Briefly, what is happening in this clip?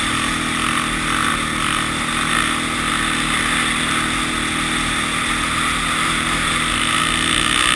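Honda TRX400EX sport quad's single-cylinder four-stroke engine running under way, heard from the rider's seat.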